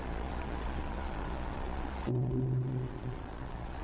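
Steady loud noise with a low hum that cuts off suddenly about two seconds in, followed by a man's voice holding a low, steady tone.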